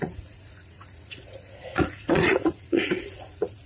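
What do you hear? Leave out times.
A few light clicks and knocks of kitchen utensils on pans.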